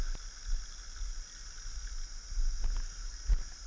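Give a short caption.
Water splashing and sloshing in a shallow stream as a person wades through it.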